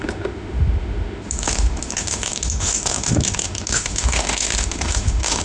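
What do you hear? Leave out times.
A few light taps and knocks of packaging being handled.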